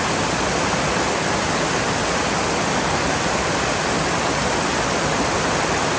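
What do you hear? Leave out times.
Waterfall: falling water making a steady, unbroken rush.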